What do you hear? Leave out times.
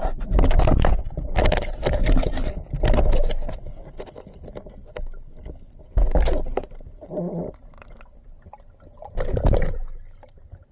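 Water noise picked up by an underwater camera as a spearfisher swims and dives: irregular rushes, bubbling and knocks against the camera housing.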